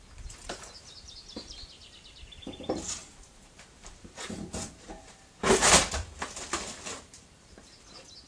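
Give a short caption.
Metal trailer parts, tyres and plastic mudguards being handled and set down on cardboard: irregular clunks, knocks and cardboard rustling.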